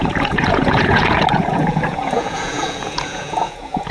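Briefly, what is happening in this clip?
Scuba regulator breathing heard through an underwater camera housing.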